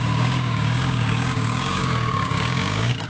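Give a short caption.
Turbocharged four-cylinder engine of a drag-raced Chrysler Conquest running at low revs as the car is driven slowly out of a garage.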